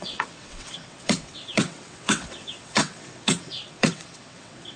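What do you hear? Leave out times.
Repeated chopping strikes of a tool on wood.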